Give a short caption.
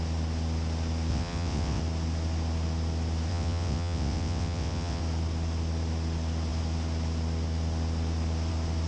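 Cessna 172 Skyhawk's piston engine and propeller running steadily in flight, heard from outside under the wing with wind rushing over the microphone.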